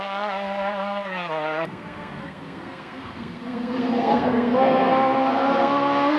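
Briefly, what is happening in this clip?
Rally car engines revving hard as the cars drive past one after another, the pitch climbing and dropping again and again with throttle and gear changes. The sound breaks off abruptly a few times as the footage cuts from one car to the next.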